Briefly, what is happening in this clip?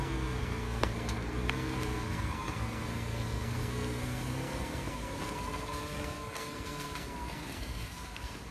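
Lamborghini Aventador S's V12 engine running at low revs, its pitch dipping and rising a little as it idles.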